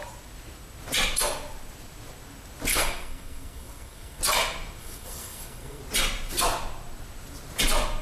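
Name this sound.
martial arts uniform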